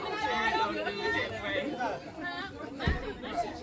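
Chatter of several people talking at once, overlapping voices with no single clear speaker, and a brief low thump about three seconds in.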